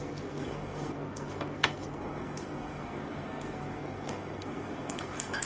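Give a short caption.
A few scattered sharp plastic clicks.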